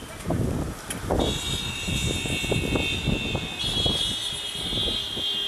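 Gusty wind buffeting the microphone ahead of an approaching dust storm, in uneven low rumbles. A steady high-pitched tone runs from about a second in until just before the end.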